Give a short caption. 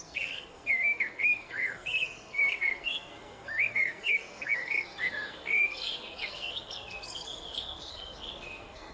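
Songbirds singing: two long bouts of rapid, jumbled warbling notes.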